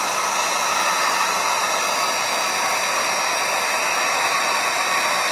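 Electric heat gun running steadily, a constant rush of blown air with a high whine, aimed at a tablet's glass edge to heat and loosen the adhesive under the glass.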